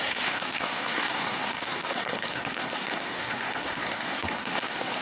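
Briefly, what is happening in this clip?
Steady patter of rain on the tent, with scattered sharp crackles from firewood burning in a small wood stove.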